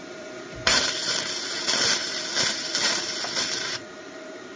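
Gasless flux-core MIG welding arc from a Bestarc MIG145 welder crackling for about three seconds, starting about half a second in and stopping abruptly when the trigger is released.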